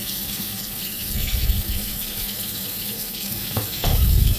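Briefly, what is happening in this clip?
Kitchen tap running into a sink, a steady splashing hiss.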